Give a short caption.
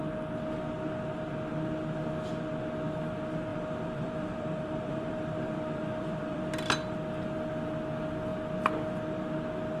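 Steady hum of kitchen machinery with a clear held tone.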